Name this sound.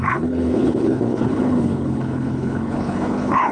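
engine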